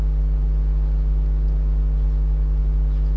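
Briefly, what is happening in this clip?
Steady low electrical hum, a stack of unchanging tones typical of mains hum in the recording chain, with nothing else heard.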